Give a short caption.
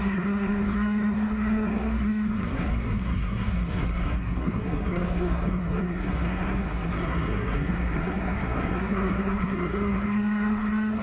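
Four-cylinder UCAR race car engine at racing speed, heard from on board. Its pitch climbs slowly along each straight.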